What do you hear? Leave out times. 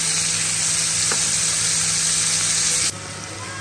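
Chicken tikka kebabs sizzling in an oiled grill pan as oil is brushed over them.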